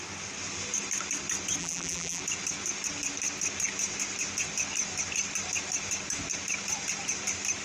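Raw eggs being beaten in a steel bowl, the utensil tapping against the bowl in a fast, even rhythm of about five clicks a second, starting about half a second in.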